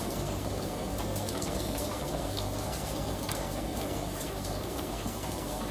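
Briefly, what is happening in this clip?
Front-loading washing machine tumbling a load of laundry in the wash: water sloshing and splashing in the drum over a steady low hum.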